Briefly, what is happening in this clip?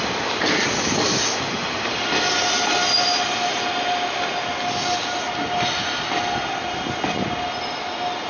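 Electric train wheels rolling slowly over depot track and points, clacking over joints.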